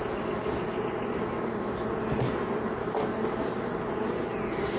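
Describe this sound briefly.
Honeybees buzzing steadily around an open hive.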